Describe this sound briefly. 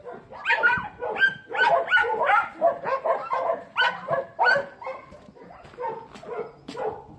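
Dogs barking over and over in quick succession.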